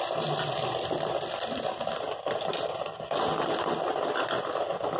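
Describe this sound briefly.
Paruppu vadai (chana dal fritters) deep-frying in hot oil: a crackling sizzle with many small pops.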